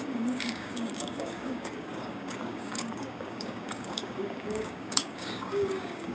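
Close-up chewing of pork curry and rice, eaten by hand, with scattered short clicks of the mouth and food.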